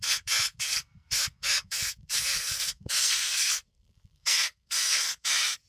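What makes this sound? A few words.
spray nozzle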